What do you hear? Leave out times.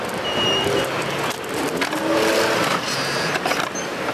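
Street traffic noise with wind rushing over the microphone while cycling along a city street.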